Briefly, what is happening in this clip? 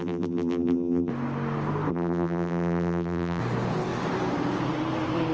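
Audi RS3's turbocharged 2.5-litre five-cylinder through a Milltek exhaust, accelerating hard. Its pitch climbs in steps and drops back at each upshift.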